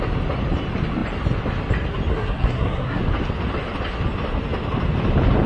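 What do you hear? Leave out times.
Long Indian Railways express passenger train of blue coaches running through at speed.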